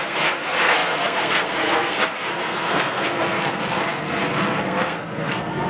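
Avro Vulcan bomber's four Rolls-Royce Olympus turbojets at power as it flies overhead and climbs away after a go-around: steady, rough jet noise with a rapid crackle running through it.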